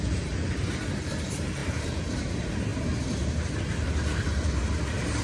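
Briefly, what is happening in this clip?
Freight train of covered hopper cars rolling past at close range: a steady low rumble of steel wheels on rail.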